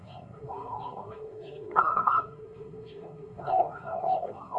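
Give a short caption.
Zebra doves (perkutut) cooing.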